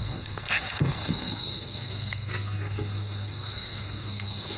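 A high, buzzing insect drone swells to its loudest partway through and fades near the end. A few light knocks come about half a second in.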